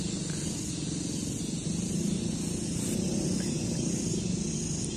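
Steady outdoor background noise with a low hum and a faint high hiss, and no distinct event.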